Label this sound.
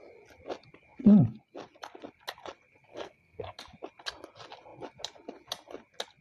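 chewing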